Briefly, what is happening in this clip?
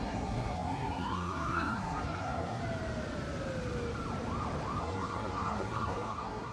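Siren wails, two overlapping long glides, one falling and one rising.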